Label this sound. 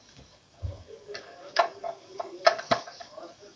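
slime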